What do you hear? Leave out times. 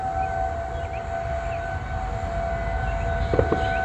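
Federal Signal 2001-SRN outdoor warning siren sounding a severe thunderstorm warning, holding a steady pitch.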